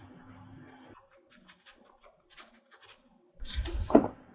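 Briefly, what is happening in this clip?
Icing sugar being sifted through a fine-mesh sieve: faint scratchy taps and rubs of the sieve.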